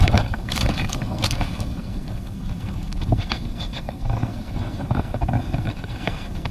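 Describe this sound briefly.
Handling noise from a freshly landed peacock bass held in lip-grip pliers: a low rumble with scattered knocks and scrapes as the fish twists and bumps.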